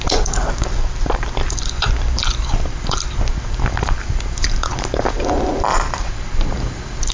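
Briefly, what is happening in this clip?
Close-miked eating sounds: a plastic spoon scooping ice cream from a paper cup, and the wet smacks and clicks of the mouth eating it, coming irregularly.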